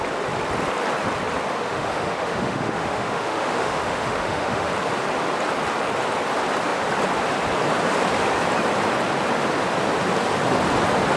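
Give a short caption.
Fast-moving water of a tsunami surge rushing through a lagoon.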